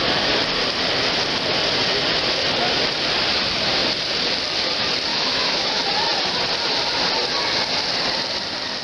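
Steady crowd hubbub in a busy exhibition hall: an even wash of many voices and hall noise with no single event standing out, easing a little near the end.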